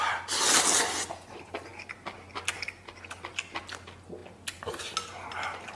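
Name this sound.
noodle slurping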